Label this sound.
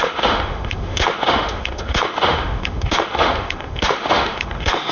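pistol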